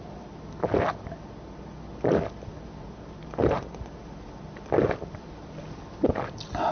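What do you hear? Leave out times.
A person gulping down a dark drink from a glass mug in one go.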